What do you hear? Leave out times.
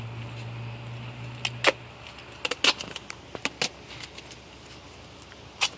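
Black plastic trash bag and garden fabric liner crinkling and rustling as they are handled and pressed into a laundry hamper, with sharp crackles scattered throughout.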